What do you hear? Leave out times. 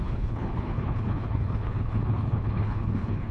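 Yamaha XJ900 Diversion's inline-four engine running steadily while the motorcycle is ridden, a low even drone under steady wind and road noise.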